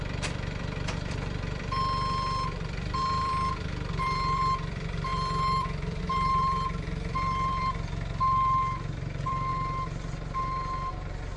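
Forklift engine running as it reverses, its backup alarm beeping about once a second from about one and a half seconds in.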